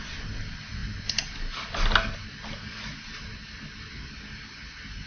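A few light keystrokes on a computer keyboard in the first two seconds, then quiet room tone.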